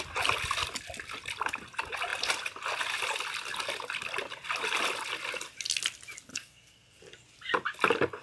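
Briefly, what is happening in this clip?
Scaled tambaqui being rinsed by hand in a bucket of water: water sloshing and splashing as the fish is rubbed and turned.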